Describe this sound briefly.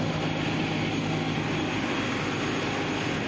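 A workboat's engine running steadily while the boat is underway, a low steady hum over the rush of water along the hull.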